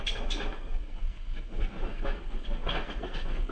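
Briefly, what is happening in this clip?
Mountain bike tyres rolling over the plank deck of a steel truss bridge: a loud, uneven rattling clatter of the boards under the wheels, with wind rumble on the microphone.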